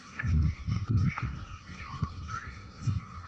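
Caged songbirds giving short chirps and calls at intervals, with several low thumps mixed in, the loudest about half a second in.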